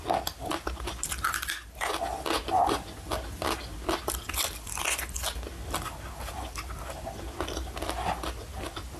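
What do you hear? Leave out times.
Close-miked eating sounds: biting and chewing on chicken feet, with irregular crunches and wet mouth clicks, over a steady low hum.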